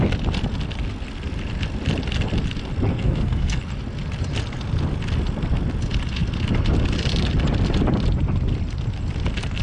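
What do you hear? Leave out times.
Wind buffeting the microphone of a bicycle-mounted camera while riding, with the bicycle rattling and clicking steadily over the road surface.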